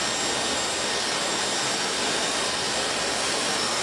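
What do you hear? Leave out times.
Steady cabin noise of a NOAA P-3 Orion's four Allison T56 turboprop engines in flight, heard from the flight deck: a loud, even rush with faint steady tones running through it.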